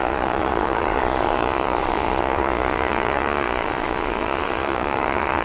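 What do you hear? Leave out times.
Boeing C-40C's twin CFM56-7B turbofan jet engines running at taxi power as the aircraft taxis.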